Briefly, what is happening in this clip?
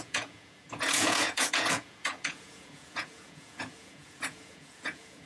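Inkjet printer running a print job: a click and a short whir with a faint whine, a brief pause.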